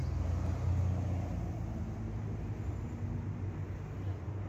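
Low, steady rumble of road traffic, loudest about a second in.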